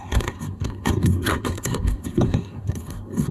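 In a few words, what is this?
slime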